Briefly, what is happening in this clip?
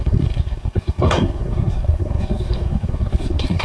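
Gravel and sand being shaken through a gold-classifier screen over a bucket.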